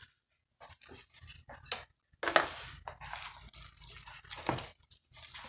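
A bare hand squishing and mixing moist cornbread dressing in a plastic bowl: scattered wet squelches and crackles that grow denser and busier about halfway through.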